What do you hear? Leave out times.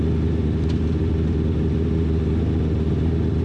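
Onboard sound of a small dirt-track race car's engine, running steadily at low revs while the car rolls slowly in line.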